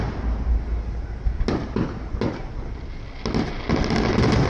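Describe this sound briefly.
Aerial firework shells bursting.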